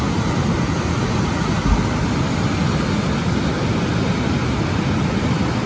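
Steady rushing roar of the Saint Lawrence River's rapids and standing surf wave, with a brief low thump about two seconds in.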